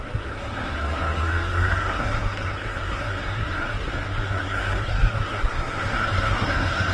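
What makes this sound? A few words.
kart engine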